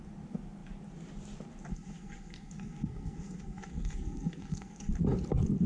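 A cat licking a dog's fur close to the microphone: soft wet licking and rubbing sounds, with a louder run of crackly, rustling sounds from about five seconds in.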